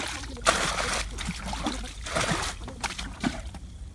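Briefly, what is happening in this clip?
Muddy water sloshing and splashing in irregular strokes as a plastic bucket is dipped and filled, bailing out a shallow pool.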